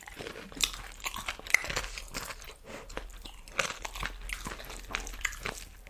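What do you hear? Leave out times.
Close-miked eating sounds of someone chewing and biting mouthfuls of chicken curry and rice, wet mouth clicks and smacks, with some crunchy bites.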